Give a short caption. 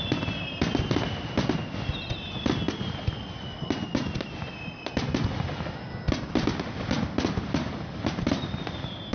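Aerial fireworks shells bursting in a rapid, irregular string of sharp bangs.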